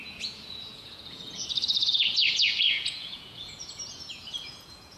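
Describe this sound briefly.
Birdsong: four runs of rapid trilled chirping, with smaller chirps between them.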